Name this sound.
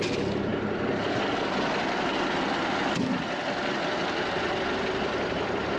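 truck engine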